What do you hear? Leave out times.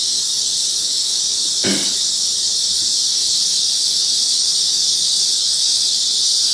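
Steady, loud, high-pitched insect chorus, a continuous shrill hiss with no pauses.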